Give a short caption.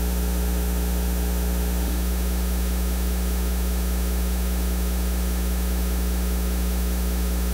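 Steady electrical mains hum with a faint hiss, unchanging throughout, with no other sound above it.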